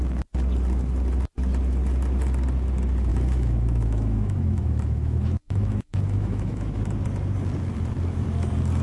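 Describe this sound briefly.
Car engine running at low speed, heard from inside the cabin as a steady low drone.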